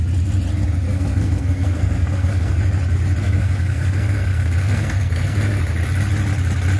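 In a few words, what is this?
truck engine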